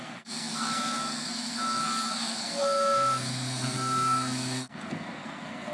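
Concrete mixer truck's reversing alarm beeping four times, about once a second, over its running engine, which gets louder near the last beeps. The sound then cuts off suddenly, leaving quieter outdoor background.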